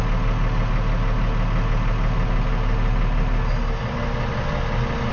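Tractor engine running steadily under the load of the hydraulics unfolding the sprayer booms, a low even drone that dips slightly about four seconds in.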